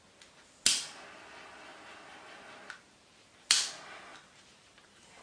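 Butane jet torch lighter clicking as its piezo igniter sparks, then the hiss of its jet flame for about two seconds. It is clicked and lit again a little later with a shorter hiss, and clicked a third time near the end.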